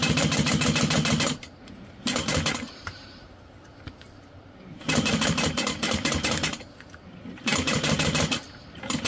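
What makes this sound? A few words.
sewing machine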